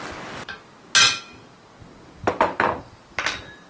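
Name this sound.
metal clinks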